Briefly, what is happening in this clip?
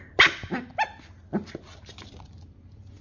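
Shiba Inu dogs, an adult and a puppy, play-fighting.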